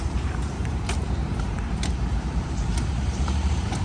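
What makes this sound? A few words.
rugby ball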